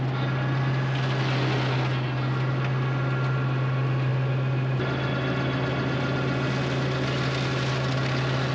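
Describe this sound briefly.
Diesel tractor engine running a PTO-driven flail mower through brush and dry grass, a steady drone with a strong low hum.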